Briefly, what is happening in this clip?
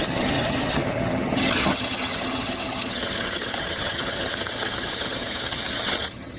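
MIG welding arc crackling as weld beads are run on a steel bar, stopping and restarting a few times between runs.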